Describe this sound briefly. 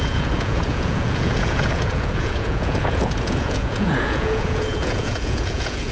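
Electric mountain bike ridden fast down a rough dirt trail: a constant rumble of knobby tyres and wind, with a dense clatter of the bike rattling over bumps and rocks.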